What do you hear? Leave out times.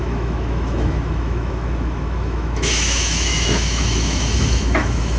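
Interior running noise of a Sotetsu 9000 series electric train: a steady low rumble of the wheels on the rails.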